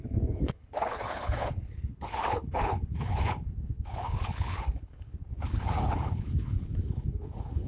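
A hand trowel scraping wet cement render across a cinder-block wall in several separate strokes, each lasting up to about a second.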